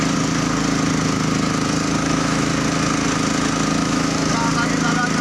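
Engine of a small motorboat running steadily at a constant speed, with an even chugging drone.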